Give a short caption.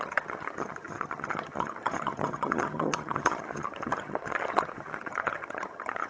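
Running footsteps on grass with an irregular patter of thuds, scuffs and knocks from carried paintball gear.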